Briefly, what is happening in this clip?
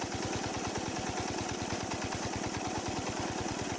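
Small old diesel engine running steadily and smoothly while driving a field water pump, with a rapid, even firing beat. Water gushing from the pump's outlet pipe adds a steady splash.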